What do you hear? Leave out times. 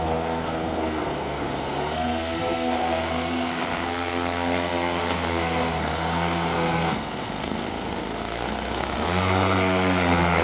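Homemade boat's 25cc string-trimmer engine buzzing at speed.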